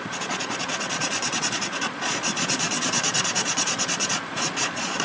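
Felt-tip marker scratching over paper in quick back-and-forth colouring strokes, several a second, faint. The strokes stop a little before four and a half seconds in, then a few lighter ones follow.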